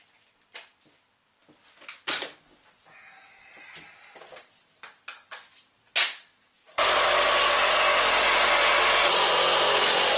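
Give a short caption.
Cement-board work: scattered knocks and handling noises.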